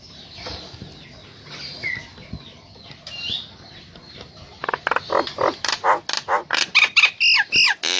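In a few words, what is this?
myna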